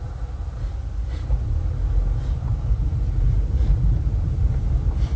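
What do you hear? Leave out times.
Car driving slowly on a rough dirt road, heard from inside the cabin.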